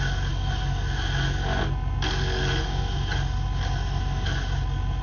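WEN 3421 benchtop wood lathe running with a steady motor hum while a hand-held gouge cuts into a spinning wood blank, a rough scraping chatter as the blank is roughed toward round. The cutting drops out briefly about one and a half seconds in, then resumes.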